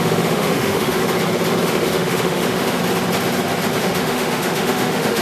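Washing machine running: a steady mechanical hum and whir that holds even throughout.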